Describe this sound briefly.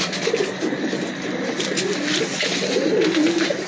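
Domestic pigeons cooing on and off throughout, with a few light clicks and rustles from a pigeon being held and its wing spread.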